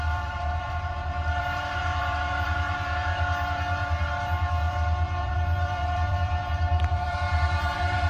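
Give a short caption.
Diesel freight locomotive approaching, its air horn sounding in one long steady blast over the low rumble of the engine, growing slowly louder as it nears.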